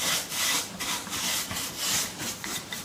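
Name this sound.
paintbrush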